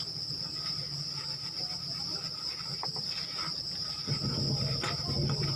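Steady high-pitched drone of an insect chorus, unbroken throughout. A low rumble comes in about two-thirds of the way through, with a couple of sharp clicks near the end.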